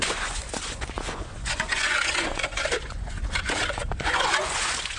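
Hand ice auger boring into river ice: a grinding scrape with crunching ice chips, in uneven surges and loudest from about two seconds in.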